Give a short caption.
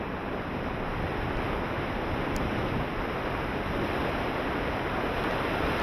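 Steady, loud wind rush on the microphone of an action camera riding on an RC model plane in flight, airflow buffeting the mic with no clear motor tone.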